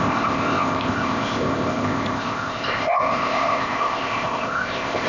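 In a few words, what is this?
gull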